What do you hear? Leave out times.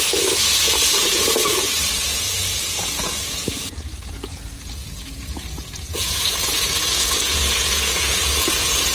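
Food frying and sizzling in hot oil in a pan, with stirring knocks.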